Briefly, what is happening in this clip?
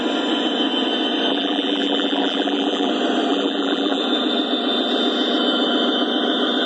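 Lionel O-scale model freight train rolling past close by.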